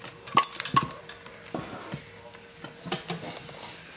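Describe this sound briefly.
Wire whisk stirring chocolate chips into pancake batter in a stainless steel mixing bowl, its wires clinking and knocking against the metal side in irregular strokes.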